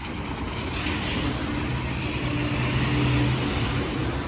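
A car going past on the wet road, its tyre hiss swelling and fading, over a steady engine hum.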